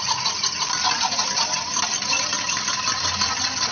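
Egg whites being beaten by hand with a fork in a stainless steel bowl: rapid, steady clicking and scraping of the fork against the bowl as the whites are whipped to a froth.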